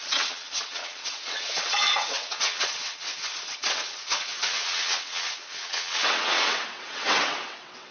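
Clear plastic wrap crinkling and a cardboard box rustling as a boxed steel tool chest is unpacked: a dense run of irregular small crackles and scrapes, louder about one and a half seconds in and again near the end.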